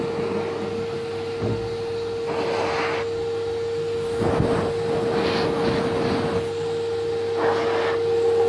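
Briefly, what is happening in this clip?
Industrial vacuum cleaner running in blower mode, its hose fitted to the exhaust outlet.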